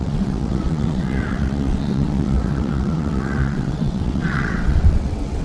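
Crows cawing in the forest, about three calls, the last the loudest, over a steady low rumble.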